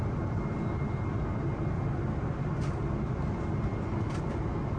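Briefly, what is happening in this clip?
Cabin noise of a Boeing 777-300ER in flight: a steady, deep rush of airflow and engines, with a few faint light clicks.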